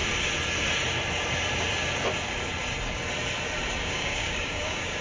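Steady hiss of steam from a steam traction engine, with a low rumble beneath.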